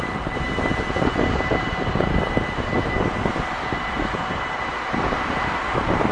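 Dutch level-crossing warning bell ringing steadily as the barriers come down for an approaching train, with wind rumbling on the microphone.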